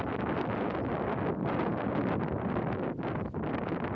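Wind buffeting the microphone: a loud, steady rush of noise that flutters with the gusts.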